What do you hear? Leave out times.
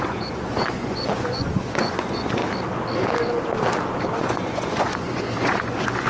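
Footsteps crunching on a dry dirt and gravel path at a steady walking pace.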